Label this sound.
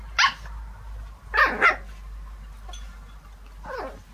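dog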